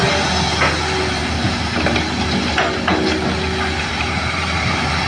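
A Hitachi hydraulic excavator's diesel engine running steadily under load while it tips a bucket of soil into a dump truck's bed, with a few knocks and clunks as the load drops in around the middle.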